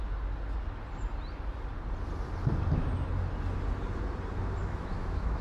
all the mornings of the ... - mar 2 2013 sat
Maribor, Slovenia